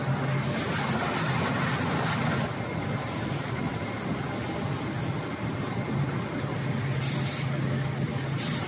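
Corrugated-carton flexo folder gluer running in production: a steady dense mechanical din with a low hum, and a couple of short hisses near the end.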